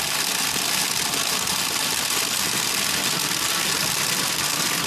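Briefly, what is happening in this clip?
Steady, dense din of a pachinko parlour: many machines running and steel balls rattling, with a couple of brief clicks.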